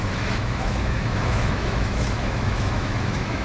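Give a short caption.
Steady low mechanical hum under continuous background noise.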